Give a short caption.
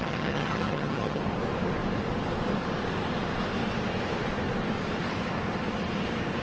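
USAF CV-22 Osprey's twin turboshaft engines running on the ground with the proprotors turning: a loud, steady rumble and whine.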